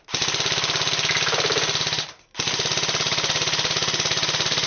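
Airsoft M4 rifle firing on full auto: two long bursts of rapid, evenly spaced shots, the first about two seconds long, then a short pause and a longer second burst.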